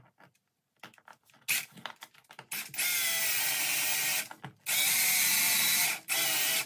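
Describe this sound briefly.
Electric drill spinning in short runs.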